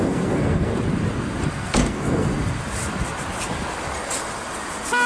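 Road traffic noise with a low rumble, a sharp knock about two seconds in, and a short steady beep near the end.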